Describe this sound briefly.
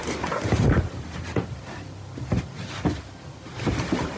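Handling noise from a mattress being shifted about: soft thumps, knocks and rustling.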